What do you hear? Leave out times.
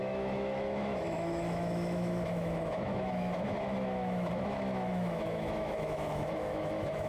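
Porsche 911 race car's flat-six engine running hard at racing speed, its pitch stepping down and climbing again over and over as it shifts gears through the corners.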